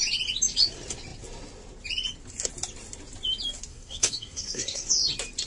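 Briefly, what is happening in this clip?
Caged finches chirping in a bird room: many short, high chirps in quick succession throughout, with scattered sharp clicks and flutters.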